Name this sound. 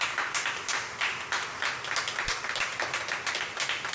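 applause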